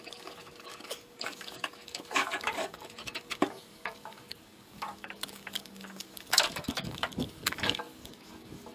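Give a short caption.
Tie-down rope being unhooked from a pickup truck's bed and pulled free.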